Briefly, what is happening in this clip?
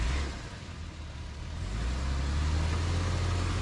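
2022 Toyota Tundra pickup's engine running at low speed while crawling off-road over logs and ruts, with a few sharp knocks along the way.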